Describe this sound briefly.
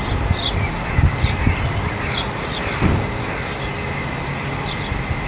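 Outdoor railway-side ambience: small birds chirping in short, repeated high calls over a low, uneven rumble.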